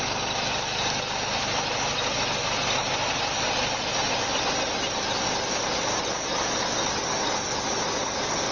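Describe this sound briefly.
Scania R470 truck's straight-six diesel engine idling steadily.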